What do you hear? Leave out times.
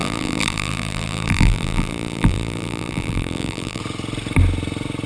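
Dirt bike engines running.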